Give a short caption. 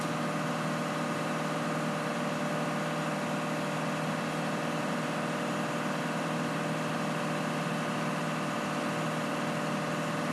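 Ship's engine-room machinery running steadily: a continuous drone with several steady tones in it that does not change.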